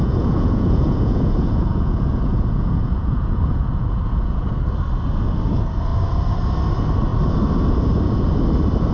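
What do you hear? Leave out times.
Talaria Sting electric dirt bike's motor whining at a steady pitch over a loud rushing of wind and tyres while riding.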